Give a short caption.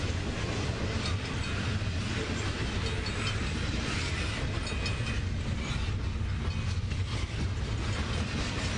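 A long double-stack intermodal freight train's loaded container well cars rolling past close by. It makes a loud, steady rumble of steel wheels on rail, with clickety-clack from the wheels over the rail joints.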